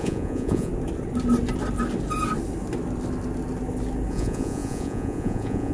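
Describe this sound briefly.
An off-road vehicle's engine running at a steady low speed, with an even low rumble.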